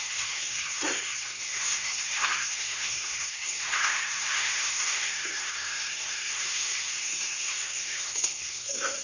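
Fish steaks in thick masala sizzling faintly in a pan, with a few soft scrapes of a steel spatula as the fish is turned over.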